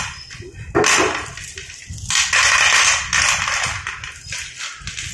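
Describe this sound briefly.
Slate pencils clattering and rattling as hands scoop them out of a heap and drop them onto a plate.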